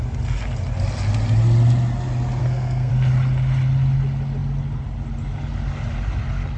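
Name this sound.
car engine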